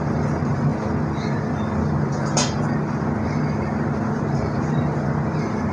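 Cut mango pieces scraped off a chopping board into a metal kadai of boiling sambar, with a sharp clatter at the start and another knock about two and a half seconds in, then stirred with a spoon, over a steady low hum.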